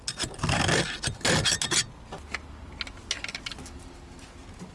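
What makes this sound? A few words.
door trim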